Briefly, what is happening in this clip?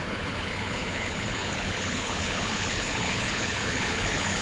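de Havilland Canada DHC-6 Twin Otter's two turboprop engines running loud as it lands and taxis.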